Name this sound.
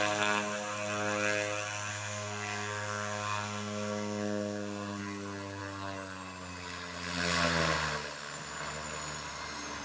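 turboprop airplane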